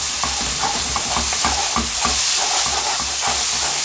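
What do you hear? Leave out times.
Gochujang seasoning paste with garlic and oil sizzling in a nonstick frying pan over raised heat, stir-fried with a spatula that scrapes it round in short strokes.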